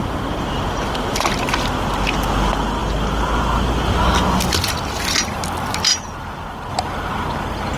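Steady outdoor background noise with a low rumble through the first half and scattered light clicks and knocks.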